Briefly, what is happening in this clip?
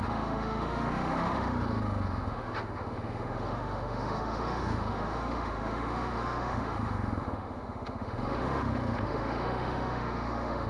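ATV engine idling.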